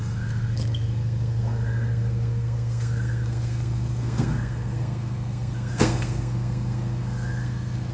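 A washing machine running with a steady low hum, and a short rising chirp that repeats about every second and a quarter. A few knocks from a cardboard box being handled cut in, the sharpest about six seconds in and a cluster near the end.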